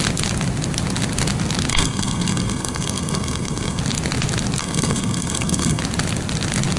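Burning logs in a fireplace crackling: many small snaps scattered over a low steady rumble, with one loud pop about two seconds in.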